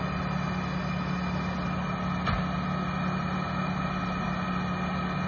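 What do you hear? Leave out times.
2002 John Deere 650H LT crawler dozer's diesel engine running steadily, a constant engine note.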